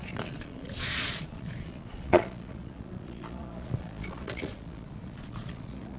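One short hiss of Phyto Organics VaporGel firm-hold micro-gel mist sprayed from its can, about a second in, lasting about half a second. A sharp click follows about a second later, then a few faint ticks.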